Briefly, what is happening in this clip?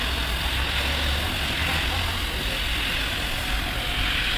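Single-disc rotary floor machine running as its brush scrubs a foam-covered rug: a steady low motor hum under a wet, hissing scrub.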